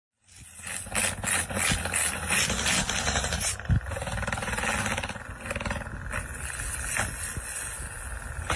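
Small desk fan's spinning blades buzzing and rattling against a cat's open mouth, a steady engine-like buzz with sharp ticks every few seconds. It begins abruptly just under half a second in.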